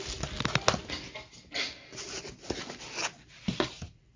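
Gift packaging being handled: irregular rustling and crinkling of plastic and paperboard, with light clicks and knocks.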